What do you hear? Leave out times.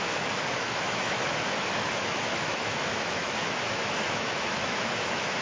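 Waterfall pouring steadily: an even, unbroken rush of falling water.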